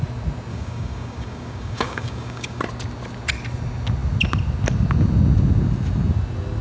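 Tennis ball being hit back and forth in a rally: a run of sharp pops from racket strikes and court bounces, about half a dozen between one and a half and four and a half seconds in. Wind rumbles on the microphone throughout.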